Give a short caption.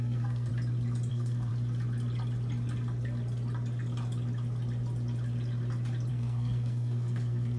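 Aquarium pump humming steadily, with faint scattered drips and trickling of water in the tank.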